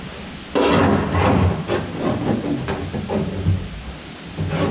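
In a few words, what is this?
sanding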